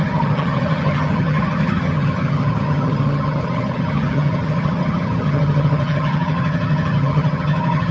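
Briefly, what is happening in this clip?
Small engine of a walk-behind rotary tiller running steadily under load as it turns soil.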